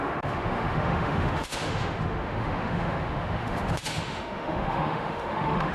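Bullwhip cracking at small targets on a table: two sharp cracks about two seconds apart, and a third right at the end.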